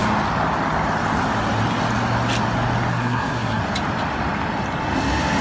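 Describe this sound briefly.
Road traffic passing on a busy street: a steady wash of tyre and engine noise.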